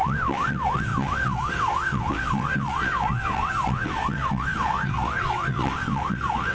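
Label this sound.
siren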